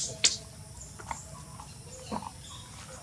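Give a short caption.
Baby monkey giving short, sharp, high-pitched squeaks.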